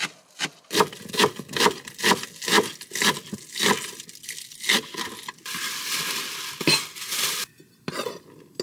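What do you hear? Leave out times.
Cooking prep at a small counter: a quick run of regular knife knocks on a cutting board.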